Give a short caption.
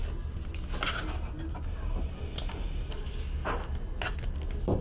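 Trading cards and card boxes being handled on a table: faint rustling and small clicks.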